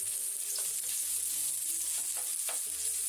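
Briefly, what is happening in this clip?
Sliced onion sizzling in hot olive oil in a copper sauté pan, stirred with a wooden spoon that knocks and scrapes against the pan a few times. The onion is browning: the first stage of a risotto, before the rice is toasted.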